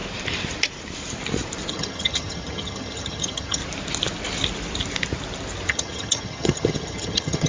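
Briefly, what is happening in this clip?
A cat licking paste from a CIAO squeeze-tube treat: a string of small, quick, wet licking and smacking clicks.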